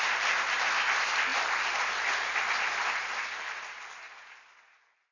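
Audience applauding at the end of a lecture, a dense steady clapping that fades out about four to five seconds in.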